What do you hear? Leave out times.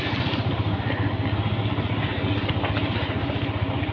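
Motorcycle engine running steadily at low speed on a rough dirt and gravel lane, a constant low hum under road and ride noise, with a few sharp knocks now and then.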